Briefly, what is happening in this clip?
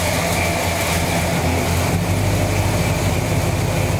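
Chevrolet 454 cubic-inch big-block V8 idling steadily, heard from the open engine bay.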